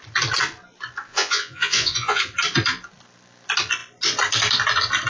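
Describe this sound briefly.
Typing on a computer keyboard: quick runs of keystrokes in bursts.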